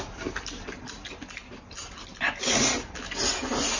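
Noodles being slurped from a bowl of beef noodle soup: a short slurp at the start, then two longer, louder slurps in the second half.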